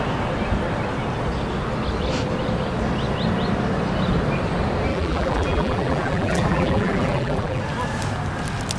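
Outdoor ambience: a steady low background hiss with a few faint, short bird chirps, and a brief crackle just before the end.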